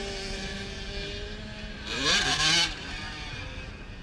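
Motocross bike engines running on a dirt track, a steady drone at first. About two seconds in, one bike revs sharply with a rising pitch for under a second, the loudest sound here.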